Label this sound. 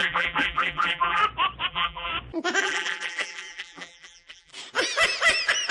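laughter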